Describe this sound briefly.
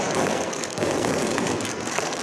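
Fireworks display: a rapid, dense run of aerial shell bursts and bangs, overlapping with crackling.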